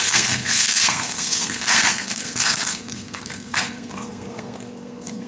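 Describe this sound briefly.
Bubble wrap and a plastic sleeve crinkling as they are handled and opened by hand.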